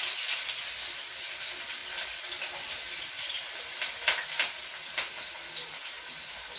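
Chopped onion sizzling as it drops into hot oil in a kadai, the hiss strongest at first and slowly easing off. A few sharp metal clinks about three and a half to four and a half seconds in.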